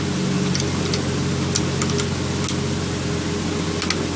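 Light plastic clicks of LEGO bricks being handled and pressed together, a scattering of small ticks with a sharper click a little past halfway and a quick pair near the end, over a faint steady low hum.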